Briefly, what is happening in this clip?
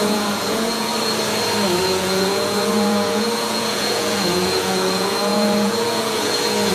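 Upright vacuum cleaner running on carpet.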